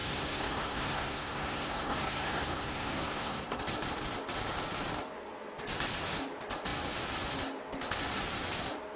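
Wire-feed (MIG) welder arc crackling and hissing as a bead is run on steel. A long run of about five and a half seconds breaks briefly and returns in a few shorter bursts, then stops about eight and a half seconds in.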